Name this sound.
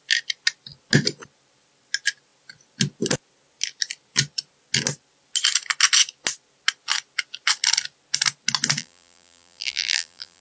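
padlock parts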